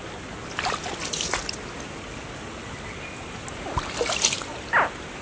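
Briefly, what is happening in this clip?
Shallow forest stream trickling quietly.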